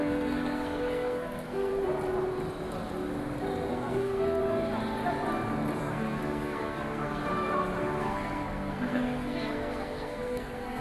台灣台北市台大醫學院 - in the hospital
In the hospital, Piano Performance, (Sound and Taiwan -Taiwan SoundMap project/SoundMap20121129-2), Binaural recordings, Sony PCM D50 + Soundman OKM II
29 November 2012, 12:05